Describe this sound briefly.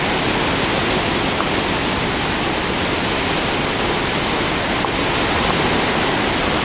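Steady rush of the Athabasca River's whitewater churning past rock cliffs, an even, unbroken roar of water, with a few faint ticks now and then.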